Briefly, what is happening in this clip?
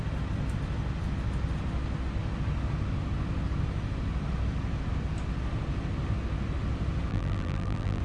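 Steady low machine hum and rumble throughout.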